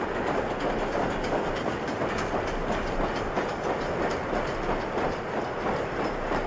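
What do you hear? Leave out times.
Train hauled by a GWR 'Hall' class 4-6-0 steam locomotive running by, its wheels clattering over the rail joints.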